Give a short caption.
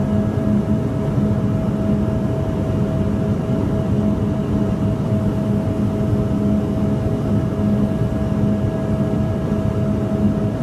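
Steady, unchanging low drone, like a machine or engine hum, holding a constant pitch throughout.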